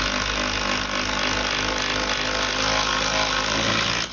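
Milwaukee cordless impact driver with a half-inch socket hammering a lag bolt into a wall stud in one continuous run of about four seconds, stopping abruptly. The bolt went in very easily, which he thinks means it only caught the side of the stud.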